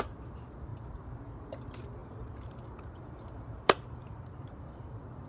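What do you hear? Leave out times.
Scattered sharp clicks and knocks, often in twos or threes, over a steady low hum, as a plastic bottle of charcoal lighter fluid is squeezed and handled over wood.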